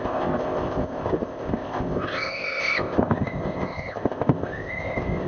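Riders screaming on a spinning star-shaped thrill ride: three high held screams, the first about one and a half seconds in and the last near the end, over a steady rumble of ride noise.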